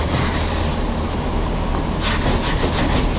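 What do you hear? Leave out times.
Sandpaper rubbed by hand in repeated strokes along the freshly trimmed edge of a kitchen countertop, smoothing off the burrs left by the flush-trim router.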